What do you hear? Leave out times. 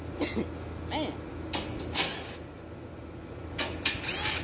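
Top panel being taken off an outdoor AC condensing unit: irregular clicks, rattles and sheet-metal clatter from screws being backed out and the panel handled, over a steady low hum.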